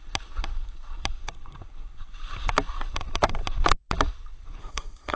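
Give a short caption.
Skis swishing through powder snow as a skier descends through trees, with many irregular sharp clicks and knocks over a steady low rumble.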